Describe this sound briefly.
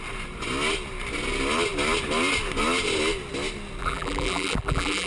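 Polaris Scrambler 400 two-stroke ATV engine heard up close, revving up and falling back over and over as the quad is ridden hard, with occasional sharp knocks from the rough ground.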